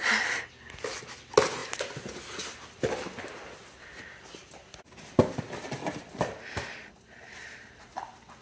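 A dog knocking cardboard tissue boxes and toilet paper rolls about and pulling out the stuffed hand towels: irregular knocks and rustles of cardboard, the two sharpest about one and a half and five and a half seconds in, with the dog's breathing between.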